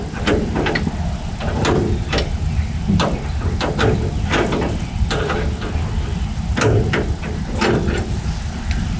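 Irregular clinks and knocks of hand tools and fittings against the steel frame of a log skidder while a diesel fuel line is worked back into place. The sharpest knocks come about one and a half seconds in and again about six and a half and seven and a half seconds in.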